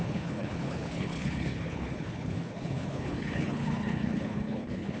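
Street traffic: a steady low rumble of vehicle engines running close by.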